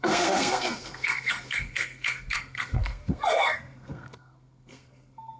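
A girl laughing: a quick run of short breathy laughs, about four or five a second, that dies away by about halfway through, with a soft low thump near the middle.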